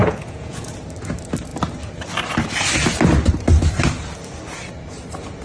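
Cardboard boxes being handled: a few knocks and bumps, with a short scraping slide as a flat cardboard box is pulled out of a large shipping carton, loudest just before and after the middle.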